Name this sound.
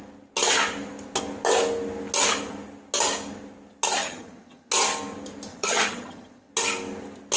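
wok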